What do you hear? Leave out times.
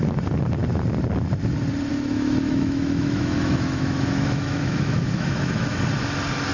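BMW GS motorcycle engine running under way, its pitch rising and falling several times with the throttle, over a steady rush of wind and road noise.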